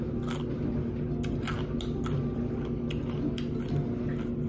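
A crisp tostada crunching in short, sharp cracks, about a dozen scattered through the few seconds, over a steady low hum.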